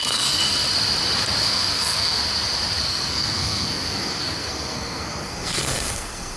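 Night insects, crickets, trilling in a steady high chorus over faint background hiss. There is a short burst of noise about five and a half seconds in.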